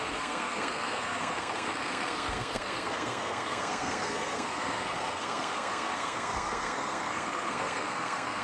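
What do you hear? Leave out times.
Hose-fed gas torch burning with a steady hissing roar as it heats a sheet-metal tank seam for soft soldering.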